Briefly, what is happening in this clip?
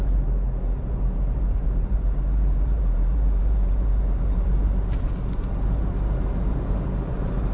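Steady low rumble of a car driving along a highway, heard from inside the cabin: tyre, road and engine noise.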